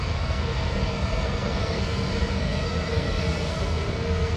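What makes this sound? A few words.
airliner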